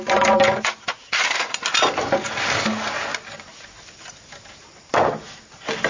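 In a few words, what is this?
wood chopping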